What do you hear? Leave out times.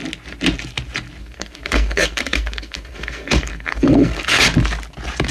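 Parcel packaging of plastic wrap and paper being slit with a utility knife and torn open by hand.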